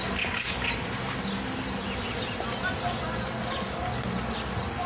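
Insects trilling: a steady, high-pitched trill that breaks off and starts again several times, with faint chirps around it. There is a single sharp click about four seconds in.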